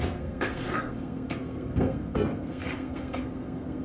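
Kitchen clatter: about six sharp, irregular knocks and clinks of utensils and cookware, the loudest about two and a half seconds in, over a faint steady hum.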